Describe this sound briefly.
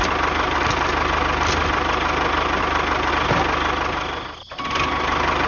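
A DIY mini tractor's motor running steadily as the tractor drives and pushes through sand.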